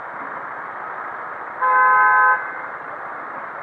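A vehicle horn sounding once, a single steady beep of under a second about two seconds in, over steady road noise.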